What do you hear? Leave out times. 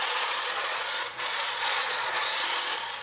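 Mini radio-controlled toy car running, its small electric drive motor and plastic gears whirring steadily.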